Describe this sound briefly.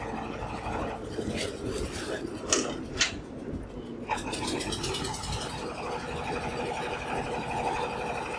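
Small boat engine running steadily.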